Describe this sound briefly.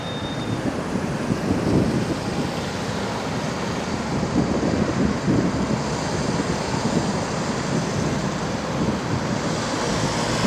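Heavy lorries and other traffic passing at a roundabout: diesel engines running and tyres on the road, a continuous traffic noise. In the later part one engine's pitch rises and falls as it changes speed.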